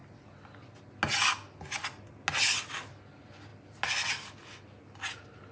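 Hands sweeping and scooping chopped parsley across a plastic cutting board: about five short scraping swishes a second or so apart.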